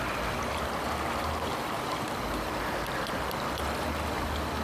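Steady rush of river water flowing below the bridge, with a low rumble beneath it. A few faint ticks come about three seconds in.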